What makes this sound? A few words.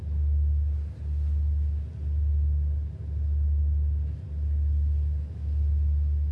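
boat engine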